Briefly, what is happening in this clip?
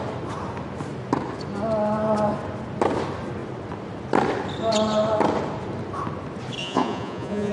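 Tennis rallies on a hard court.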